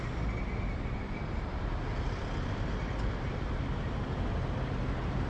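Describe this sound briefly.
City street traffic: a continuous hum of cars and other road vehicles passing, growing gradually louder.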